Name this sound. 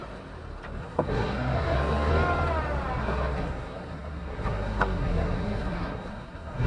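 car engine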